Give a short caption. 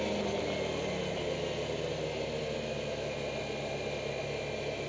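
Off-road vehicle's engine running while driving a gravel road.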